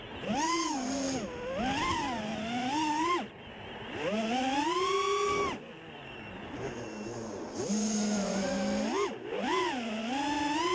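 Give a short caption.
FPV quadcopter motors whining, the pitch swooping up and down sharply with each burst of throttle.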